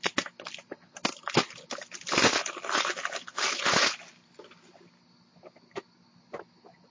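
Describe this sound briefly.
Trading cards and their plastic packaging being handled.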